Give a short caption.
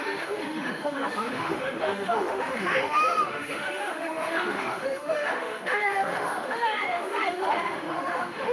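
Crowd chatter: many voices talking over one another at once in a packed room, a continuous babble with no single speaker standing out.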